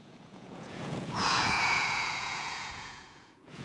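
A man breathing out forcefully through the mouth in one long, hissing breath for a breathwork exercise. It builds over about a second, lasts about two seconds and then cuts off.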